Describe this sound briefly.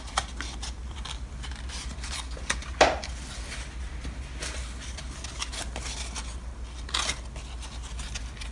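Stiff ice cream box paperboard being folded and creased by hand: scattered crackles and rustles, with a few sharper snaps.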